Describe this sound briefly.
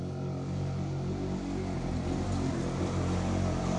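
150cc TrailMaster go-kart's single-cylinder engine running and revving as the kart drives through very wet mud.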